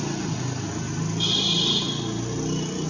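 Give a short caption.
A road vehicle passing nearby.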